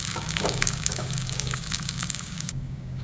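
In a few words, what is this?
sizzling oil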